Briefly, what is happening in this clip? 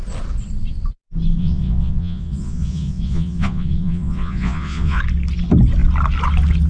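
Canoe paddle strokes in calm lake water: soft dips, swishes and drips as the blade pulls through and lifts out, over a low steady hum.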